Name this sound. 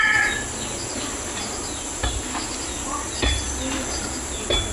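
rooster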